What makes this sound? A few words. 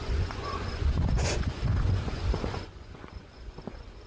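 footsteps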